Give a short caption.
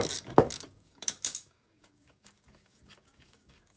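Socket ratchet wrench working the bolts of an ATV's foot brake master cylinder.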